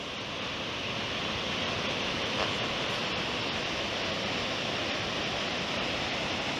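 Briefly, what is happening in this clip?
Cumberland Falls, a large river waterfall, pouring steadily.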